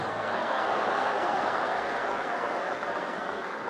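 Large audience applauding in a big hall, swelling in the first second and slowly dying away.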